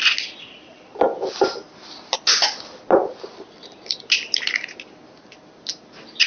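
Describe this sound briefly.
Eggs being cracked on the rim of a glass mixing bowl, a string of separate sharp taps and knocks.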